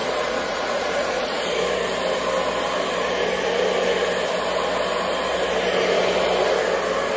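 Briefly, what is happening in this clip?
Handheld hair dryer blowing steadily, used to push wet acrylic paint across the canvases in a Dutch pour.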